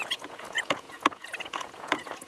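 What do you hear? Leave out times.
Kayak paddle strokes in calm water: the blade dips and splashes, with many small drips and ticks of water falling from the paddle between strokes.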